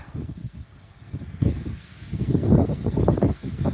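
Wind buffeting a phone's microphone, with rustling and handling crackle in irregular gusts. It is softer at first and grows louder about one and a half seconds in.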